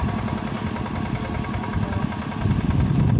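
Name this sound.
engine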